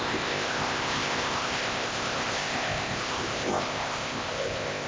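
Several water polo players swimming front crawl: a continuous, even splashing of water that echoes in an indoor pool hall.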